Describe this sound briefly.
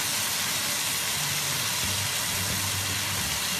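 Chicken and shiitake mushrooms sizzling steadily in a hot wok over a gas flame, with a low rumble underneath.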